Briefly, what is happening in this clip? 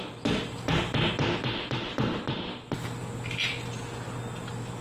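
Cordless drill running in three short bursts against a wall, its motor whining.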